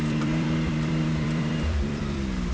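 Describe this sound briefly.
Can-Am Maverick X3's turbocharged three-cylinder engine heard from the cab, running under load as the UTV crawls along a muddy trail, its pitch rising and dipping repeatedly with the throttle.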